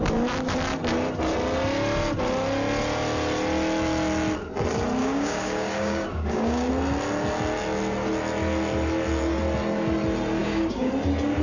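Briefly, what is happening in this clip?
A car drifting in circles with its tires spinning and squealing. The engine revs climb again and again, rising in pitch and dropping back each time.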